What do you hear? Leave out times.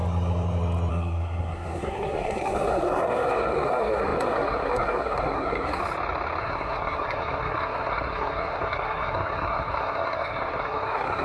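Radio-controlled 8x6 model semi truck running.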